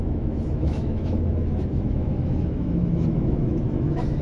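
Tram running along its track, heard from inside the car: a steady low rumble, with a low motor hum coming in about halfway and a few light clicks and rattles.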